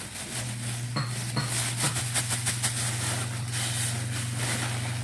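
Thin plastic carrier bag crinkling and rustling as it is handled, gathered up and tied shut. A steady low hum starts about half a second in.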